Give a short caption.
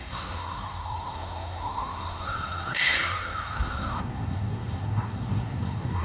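A driver's clubhead striking a golf ball off the tee.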